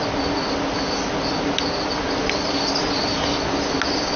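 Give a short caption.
A steady, high, cricket-like trill over a low steady hum.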